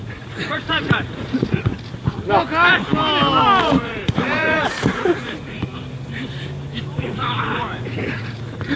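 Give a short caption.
Shouts of players and coaches across an open pitch, with sharp thuds of footballs being kicked.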